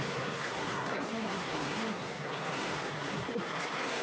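Steady mechanical hum of industrial sewing machines running in a workroom, with a faint voice in the background.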